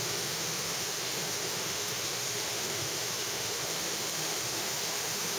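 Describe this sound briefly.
Heavy wind-driven rain pouring steadily.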